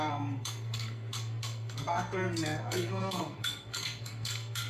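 A spoon clinking against a small bowl in quick taps, about four a second, as it knocks and scrapes an ingredient out into a stainless steel mixing bowl; the taps pause briefly about two seconds in, then start again.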